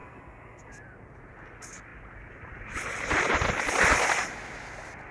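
Wind buffeting the microphone on an open beach, a steady low rumble with the ocean's surf faintly under it. About halfway through, a louder rushing burst rises and falls away over a second and a half.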